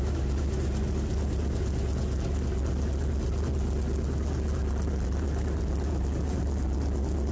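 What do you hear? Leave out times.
1971 Dodge Dart's 451 stroker big-block V8 idling steadily through its new custom exhaust, low-pitched and even with no revving. The owner suspects a small exhaust leak at a header gasket on this engine.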